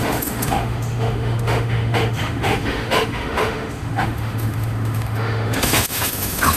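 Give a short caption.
A greyhound running and spinning on dry dirt strewn with fallen leaves.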